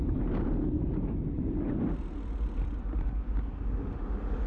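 Wind rumbling on the microphone of a handlebar camera on a moving road bike, mixed with road noise. About two seconds in, the low rumble eases and a higher hiss takes over.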